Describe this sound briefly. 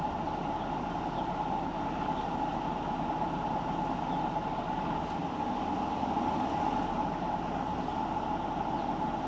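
Steady driving noise of a car under way: engine and tyre noise with a constant mid-pitched hum and no sudden events.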